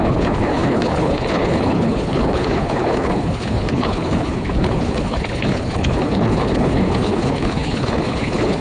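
Mountain bike rolling along a dirt track, with wind buffeting the microphone in surges and small rattling clicks from the bike over the bumps.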